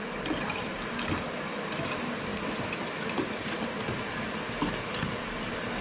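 Soap nut water poured in a thin stream from a plastic bottle into a plastic jug of bioenzyme: a steady trickle of liquid into liquid, with a few small faint clicks.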